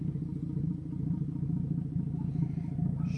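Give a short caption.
Twin-turbo 2JZ-GTE VVT-i inline-six from a Toyota Aristo, swapped into a Lexus IS300, idling steadily.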